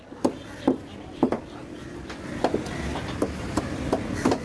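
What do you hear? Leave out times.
A large knife chopping through fish flesh and bone into a wooden chopping block: a quick, irregular run of sharp chops.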